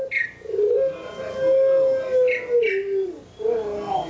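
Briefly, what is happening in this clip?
Puter pelung (Streptopelia risoria, a domesticated ringneck dove) cooing.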